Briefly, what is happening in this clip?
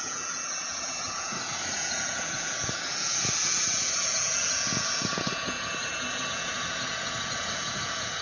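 Sculpfun S30 Pro diode laser engraver running while it engraves plywood: a steady airy hiss from its air assist with a thin steady whine.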